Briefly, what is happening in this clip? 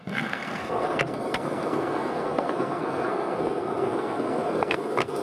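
Skateboard wheels rolling over rough, worn asphalt, a continuous rolling noise. It is broken by sharp clacks of the board popping and landing.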